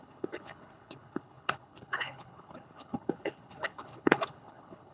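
Tennis rally on a hard court: a series of sharp pops from the ball striking rackets and bouncing, a few each second. The loudest is a close-by volley about four seconds in.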